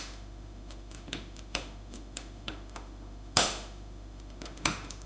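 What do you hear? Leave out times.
Plastic catches of an LG V20's rear frame piece snapping into place as it is pressed down onto the phone: a series of sharp irregular clicks with fainter ticks between.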